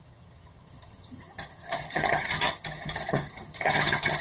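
Rummaging clatter of small hard art supplies handled by hand. It starts about one and a half seconds in and comes in two busy spells of quick clicks and rattles.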